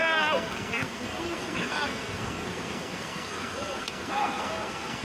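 Shouts of players on an open football pitch over a steady haze of wind noise. One louder call comes at the very start, fainter distant calls follow, and there is a single sharp knock about three and a half seconds in.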